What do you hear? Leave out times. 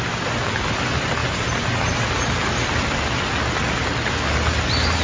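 Steady rain falling.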